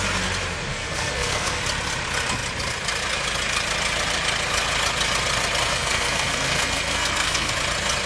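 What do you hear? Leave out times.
1983 John Deere 510B loader backhoe's four-cylinder diesel engine running steadily.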